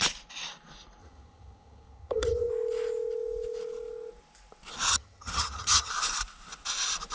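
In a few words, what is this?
camera handling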